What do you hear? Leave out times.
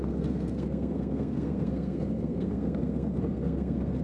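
Airbus A319 cabin noise in the climb after takeoff: the engines and the airflow over the fuselage make a steady low rumble, heard from a window seat over the wing.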